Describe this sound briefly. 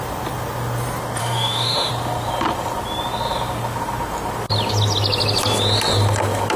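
Bird calls.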